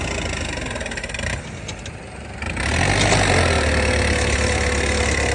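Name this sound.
tractor engine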